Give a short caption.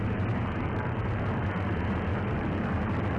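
Boeing 737-700's twin CFM56-7B turbofan engines at takeoff thrust during the takeoff roll: a loud, steady jet noise heavy in the low end, with road traffic passing close by.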